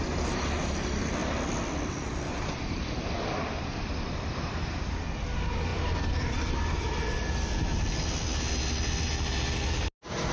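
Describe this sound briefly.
Jet airliner flying low overhead on approach with its gear down, its engines making a steady loud rumble mixed with city road traffic.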